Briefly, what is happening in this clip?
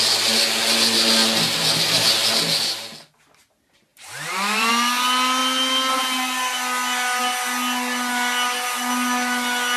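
Electric sander running steadily on an oak tabletop.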